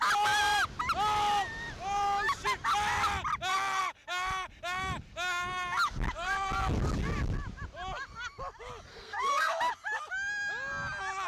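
A woman and a man screaming again and again, long high-pitched shrieks and yells, as they are flung up and down on a slingshot (reverse-bungee) thrill ride.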